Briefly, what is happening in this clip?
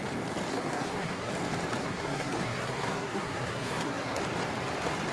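HO-scale model freight train rolling past: a steady rushing rattle of metal wheels on the track, with a few faint clicks.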